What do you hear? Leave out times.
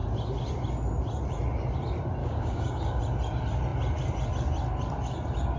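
Steady outdoor background noise with faint, scattered bird chirps.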